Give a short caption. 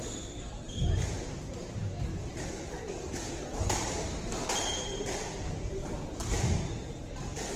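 Squash rally: the ball cracks off rackets and thuds against the court walls in an irregular run of sharp hits, with short squeaks from court shoes on the wooden floor between them.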